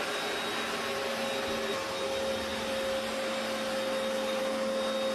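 Upright carpet cleaner running steadily as it is pushed over carpet: a steady motor and suction hum with a held whine. It cuts off suddenly near the end.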